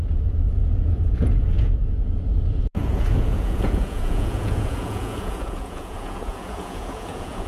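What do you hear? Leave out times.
Nissan Pathfinder V8 driving on a rough rural road, heard from inside: a steady low rumble of tyres and drivetrain with occasional knocks from bumps.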